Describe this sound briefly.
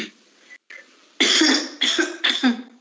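A person coughing in a fit.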